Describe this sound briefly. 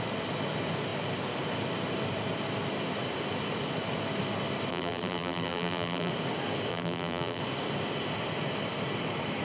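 Steady cabin noise inside an Embraer 175 airliner climbing after takeoff: the rush of its General Electric CF34 turbofans and the airflow, with a few steady high whining tones on top.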